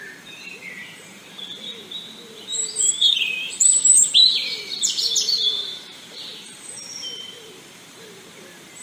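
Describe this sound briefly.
Wild birds calling and chirping.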